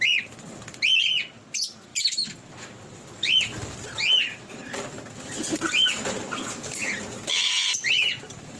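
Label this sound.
lovebird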